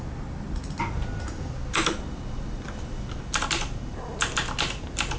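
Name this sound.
keyboard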